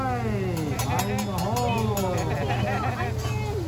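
Voices at a hibachi grill with no clear words: a long falling vocal glide at the start, then a quick run of about a dozen sharp clicks, roughly six a second, between about one and two seconds in, over a steady low hum.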